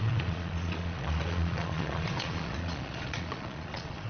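Crunching of salted-egg potato chips being chewed: a few sharp, crisp clicks over a low steady hum.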